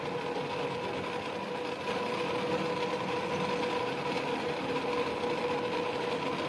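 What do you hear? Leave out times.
Electric drill running steadily with a small bit boring a hole into a teak wood stock, the motor humming under the rasp of the bit cutting wood.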